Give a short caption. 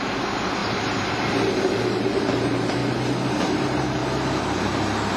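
ALn 668 diesel railcars running through a station with a steady low engine drone and rail rumble.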